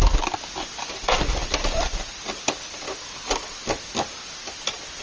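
A thin foam wing fillet being pressed and fitted by hand against a foam model-aircraft fuselage: a low thump at the start, then faint rustling and a few sharp ticks and creaks of the foam.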